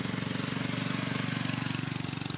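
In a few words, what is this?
vehicle engine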